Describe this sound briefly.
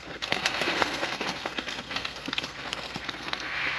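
Freshly caught fish being handled and flapping, an irregular run of slaps and knocks.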